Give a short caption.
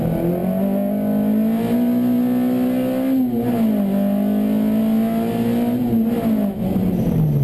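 A race car's engine heard from inside its stripped, roll-caged cabin, driven hard around a circuit: the revs climb and fall again and again, dipping sharply several times as it lifts off and picks up again through the corners, and running steadier on the straights.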